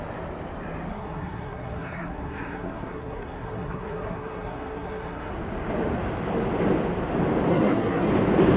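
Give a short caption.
JR 373 series electric train passing over a steel girder railway bridge.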